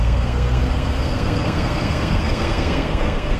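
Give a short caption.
Bus engine running and road noise heard from the driver's cab while the bus is under way.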